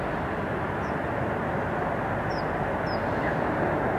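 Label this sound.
traffic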